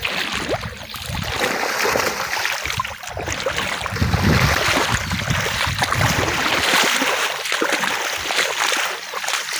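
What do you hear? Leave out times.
Irregular water splashing and sloshing as a person wades through shallow flooded grass and a hooked snakehead thrashes in the shallows.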